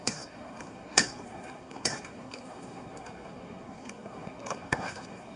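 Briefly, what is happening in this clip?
Chewing on a mouthful of salad, with scattered sharp clicks and clinks as a metal fork taps and scrapes in a stainless steel bowl.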